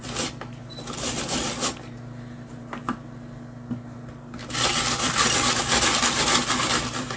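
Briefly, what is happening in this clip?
Hand-cranked Tupperware Fusion Master rotary cone grater shredding carrots.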